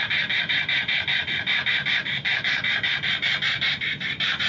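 Ghost-hunting spirit box sweeping rapidly through radio stations: a continuous hiss of static chopped into about eight short bursts a second.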